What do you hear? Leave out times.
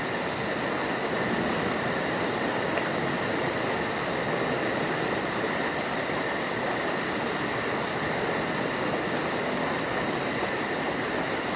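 Crickets chorusing: a steady high-pitched trill over a constant hiss.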